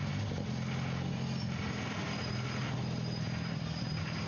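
Toyota Land Cruiser 60-series engine running steadily at low speed as the vehicle rolls past close by, a loud low hum.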